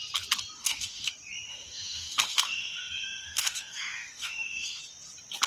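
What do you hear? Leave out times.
Hill myna making soft short whistles and many irregular sharp clicks, over a steady high hiss.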